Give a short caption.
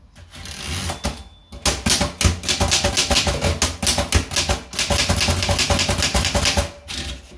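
Remington Model 5 De Luxe portable manual typewriter being typed on: rapid key and typebar strikes in three runs, broken by two short pauses.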